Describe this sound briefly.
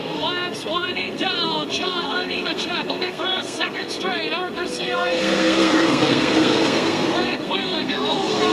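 A pack of V8 late model stock cars racing on a short oval.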